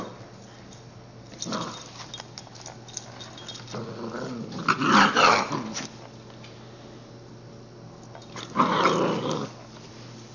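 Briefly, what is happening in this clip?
English cream golden retriever puppy growling and barking in four short bursts.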